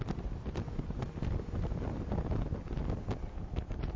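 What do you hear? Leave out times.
In-car sound of a Mazda MX-5 race car at racing speed: the engine running under changing throttle, buried in heavy wind buffeting on the microphone, with many sharp rattling clicks throughout.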